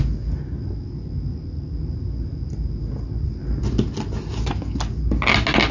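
Small dice rattled in a hand near the end, a short burst of rapid clicks that comes just before they are rolled onto a table top; before that only faint handling noise.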